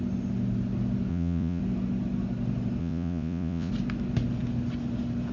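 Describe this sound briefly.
A steady low hum throughout.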